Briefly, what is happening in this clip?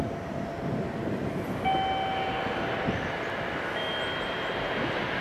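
Distant rumble of an approaching freight train hauled by an EF66 electric locomotive, growing steadily louder.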